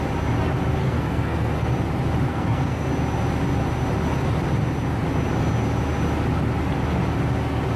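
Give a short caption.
Ferry engine running steadily under way: a constant drone with a few held tones, mixed with the rush of water from the wake.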